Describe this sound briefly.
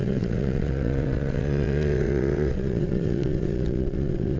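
Onboard sound of a Yamaha Jupiter MX underbone motorcycle's single-cylinder four-stroke engine, bored up to 177 cc with a 62 mm piston, running under way. The note climbs with the revs and drops sharply several times as the bike pulls along.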